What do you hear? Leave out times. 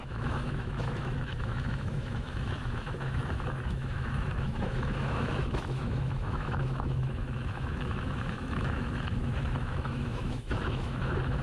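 Hardtail mountain bike riding fast down a dirt singletrack: tyres rolling over loose ground with the bike rattling and knocking over bumps, under steady wind noise on the helmet-camera microphone.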